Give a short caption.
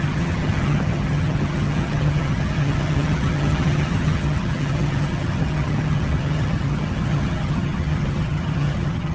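Cabin sound of a 2015 Volkswagen GTI's turbocharged 2.0-litre four-cylinder on track.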